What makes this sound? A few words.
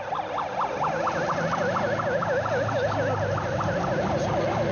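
siren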